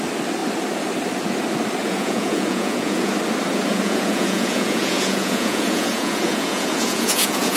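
Steady rushing background noise, with a few short crisp rustles about six and a half to seven and a half seconds in.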